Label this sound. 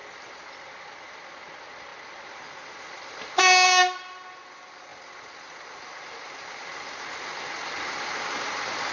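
train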